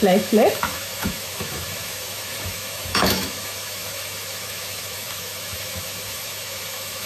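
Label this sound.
knife chopping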